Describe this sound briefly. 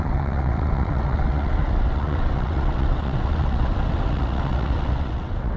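Steady low rumble of idling semi-truck diesel engines.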